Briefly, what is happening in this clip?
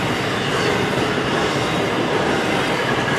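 Norfolk Southern double-stack intermodal freight train rolling past: a steady rumble of steel wheels on rail with the clickety-clack of wheels over the rail joints.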